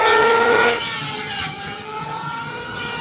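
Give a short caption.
Electric hand planer running and cutting wood, its motor whine dipping in pitch and recovering over and over as the blade bites on each pass.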